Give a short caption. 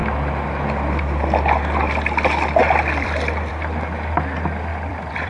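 Distant shouts and calls of footballers across an open pitch.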